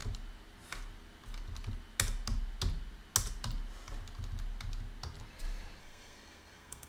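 Typing on a computer keyboard: irregular key clicks that stop near the end.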